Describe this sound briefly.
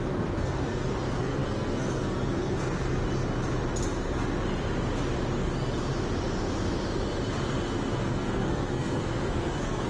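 Overhead bridge crane running as it lifts a steam turbine's upper inner casing: a steady, loud mechanical rumble with a low hum. A few light metallic clinks come through now and then.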